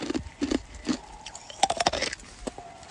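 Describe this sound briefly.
An icicle being chewed: hard, clear ice crunching and cracking between the teeth in a long run of sharp, crisp crunches.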